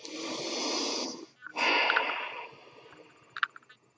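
A man breathing out heavily twice: a long exhale of about a second and a half, then a shorter one. A couple of faint clicks follow near the end.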